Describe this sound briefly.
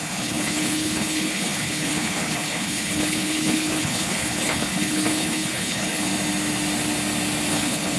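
Portable on-site drapery dry-cleaning machine running steadily as its hose-fed hand tool works along the draperies: an even, vacuum-like hiss over a steady hum.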